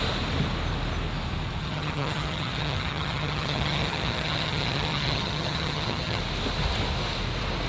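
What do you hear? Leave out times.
Small waves breaking and washing steadily against rocky shore, with wind rumbling on the microphone.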